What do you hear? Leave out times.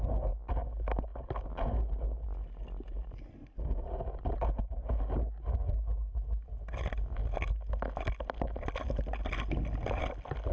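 Underwater recording: a constant muffled rumble of water against the camera housing, with crackling and scraping of sand, gravel and shell being disturbed on the seabed.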